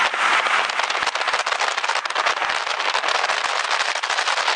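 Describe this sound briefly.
Loud, continuous crackling engine and exhaust noise from high-powered modified cars, dense with sharp pops.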